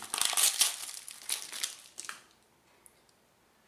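Paper sterile pouch crinkling and crackling as it is pulled open and crumpled by hand to free a disposable tattoo tube tip. The crackling lasts about two seconds and then dies away.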